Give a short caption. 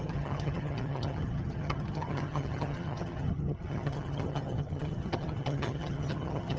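12¼-inch gauge miniature steam train running along the track: a steady low rumble with rapid clicks and rattles from the wheels and couplings.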